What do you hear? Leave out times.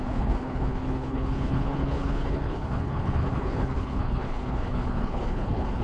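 2005 Honda CBR600RR's inline-four engine running through a decatted Yoshimura exhaust while the bike is ridden, its revs rising and falling through the bends.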